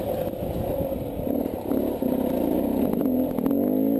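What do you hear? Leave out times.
Beta 300 RR two-stroke dirt bike engine on the move, its pitch rising and falling as the throttle is opened and closed.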